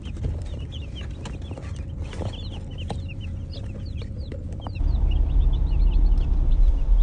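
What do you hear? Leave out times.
Easter Egger chicks peeping.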